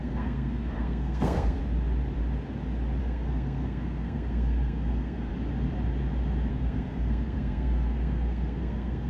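Inside a light rail train car pulling out of a station: a steady low rumble and hum of the car running, with one brief sharp sound about a second in.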